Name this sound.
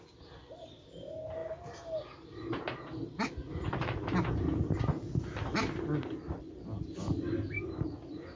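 goose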